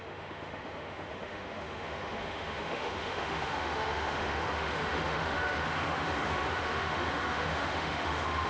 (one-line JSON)
{"title": "卑南里, Taitung City - The old railroad tracks", "date": "2014-09-09 08:54:00", "description": "Birdsong, Traffic Sound, Aircraft flying through, The weather is very hot, Train traveling through\nZoom H2n MS +XY", "latitude": "22.78", "longitude": "121.11", "altitude": "36", "timezone": "Asia/Taipei"}